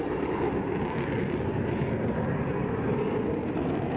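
Curtiss P-40 Warhawk's liquid-cooled V-12 engine running steadily as the fighter flies overhead.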